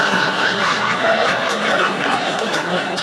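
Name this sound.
audience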